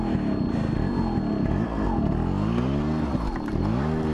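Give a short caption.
Yamaha RX100's two-stroke single-cylinder engine revving as the bike is worked through dense thorny brush.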